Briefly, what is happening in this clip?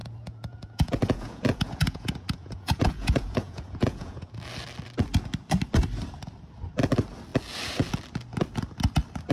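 Fireworks display going off close by: a dense, rapid barrage of crackling reports and bangs from fountains, comets and aerial shells.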